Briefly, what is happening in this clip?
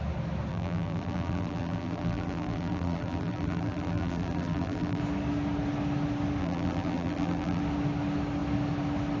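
A steady mechanical hum with one strong constant low tone and fainter tones above it, such as a ventilation fan or air-handling unit makes, running unchanged.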